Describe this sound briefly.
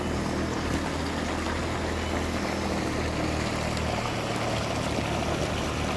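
Steady rush and trickle of water flowing in a fish pond being drained.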